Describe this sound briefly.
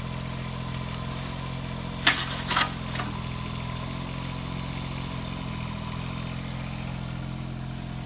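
Kubota micro excavator's diesel engine running steadily as the machine tracks across the yard.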